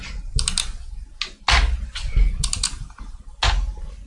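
Keys being pressed on a computer keyboard: about five separate, unhurried keystrokes as numbers are typed into a form.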